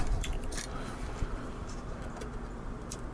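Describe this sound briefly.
Workbench handling noises as hand tools and a circuit board are picked up and moved.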